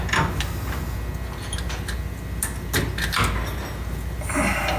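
A few light metallic clicks and taps as a roller chain's master link is fitted by hand onto the drive sprocket, with a short rustle near the end.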